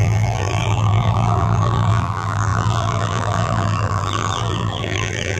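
A tractor engine running steadily, heard as a low drone. A quick run of short high chirps comes near the end.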